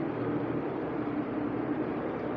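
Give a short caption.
Cabin noise of a 2020 Nova Bus LFS diesel city bus under way.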